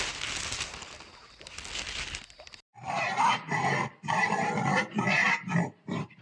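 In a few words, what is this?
pig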